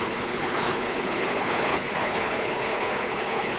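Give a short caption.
Passenger train carriage running: a steady rumble and hum from the moving train, with occasional faint clacks from the wheels on the rails.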